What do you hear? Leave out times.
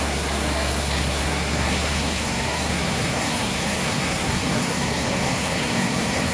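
Large sawmill band saw and its drive running steadily with a continuous mechanical hum.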